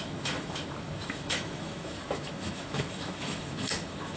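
Small clicks and taps as the bolt and guide rod of an airsoft MP9 are handled and fitted together, with a sharper click near the end.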